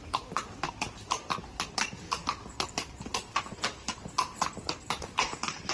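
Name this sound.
horse hooves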